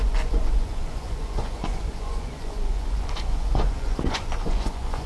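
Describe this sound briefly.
Scattered knocks, taps and scrapes as a car tyre with chicken-wire mesh inside is pushed and pulled along its poles, over a steady low wind rumble.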